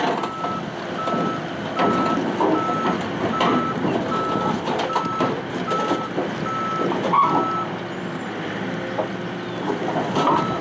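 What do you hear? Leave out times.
Takeuchi TB285 mini excavator's diesel engine running as the machine tracks backward off a steel trailer.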